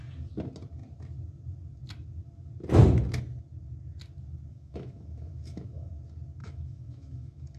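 Small knife clicks and snips as green chillies are cut by hand, over a steady low hum. One loud thump about two and a half seconds in.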